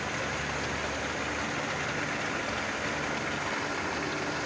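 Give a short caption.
Engine of a wheat-harvesting machine running steadily while threshed grain pours from its unloading spout onto a heap, a continuous hiss over the engine hum.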